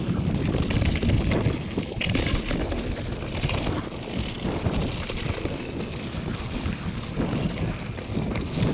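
Wind buffeting the microphone on a mountain bike descending a dirt singletrack, over the crunch of tyres on dirt and gravel and the bike rattling over bumps.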